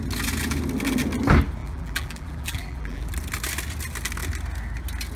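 A shaker of garlic salt being shaken over fish fillets on aluminium foil: a dense crackly rattle for about a second and a half, a sharp tap a little under one and a half seconds in, then scattered light ticks.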